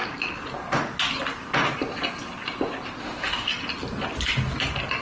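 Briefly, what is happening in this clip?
Close-up eating sounds of spaghetti in tomato sauce: wet chewing and mouth clicks, irregular and small.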